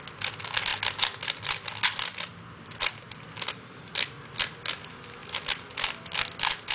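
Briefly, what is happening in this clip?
A 3x3 Rubik's Cube being turned by hand: runs of rapid plastic clicks and clacks as the layers snap round.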